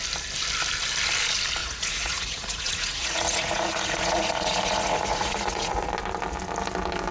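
Cooled berry liquid poured onto a bed of straw in a wooden barrel to strain it, a steady splashing and crackling through the straw. About three seconds in the pouring sound gets fuller and a little louder.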